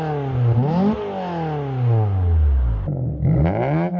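Honda Prelude SH's H22 four-cylinder, running a PLM header and Greddy muffler, accelerating hard past, with a gear change about a second in and its note then falling away. After a cut about three seconds in, a 9th-gen Civic Si's K24 four-cylinder revs up in rising sweeps.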